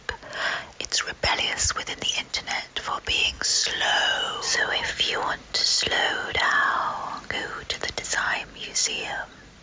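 A person whispering close to a microphone, ASMR-style, with sharp hissing sibilants and soft clicks between the words.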